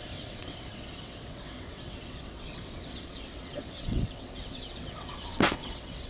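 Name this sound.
ambience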